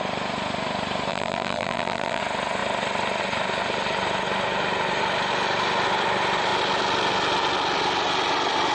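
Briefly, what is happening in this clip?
Airbus H225M Super Cougar twin-turbine helicopter in flight, its main rotor and turbines running steadily.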